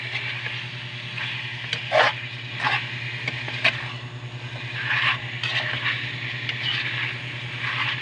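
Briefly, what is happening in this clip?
Pork and liver frying and sizzling in a metal pan while they are stirred with a metal spoon. The spoon scrapes and clinks against the pan now and then, mostly in the first two-thirds, and the sharp clinks are the loudest sounds.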